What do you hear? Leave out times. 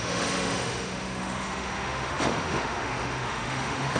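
Street traffic.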